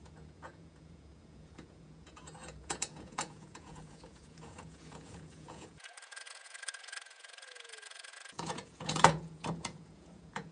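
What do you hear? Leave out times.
Gloved hands fitting and screwing brass fittings onto a cast-iron camping stove frame: scattered small metal clicks and taps with light rubbing.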